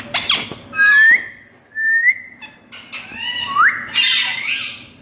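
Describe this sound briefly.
Indian ringneck parakeets squawking in harsh, repeated bursts, mixed with short rising whistled chirps.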